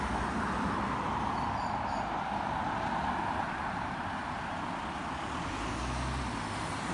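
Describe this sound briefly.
Cars passing on a road.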